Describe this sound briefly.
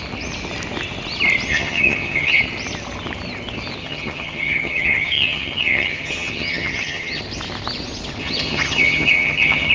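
Thin stream of water from a small plastic tube splashing and trickling into a shallow puddle.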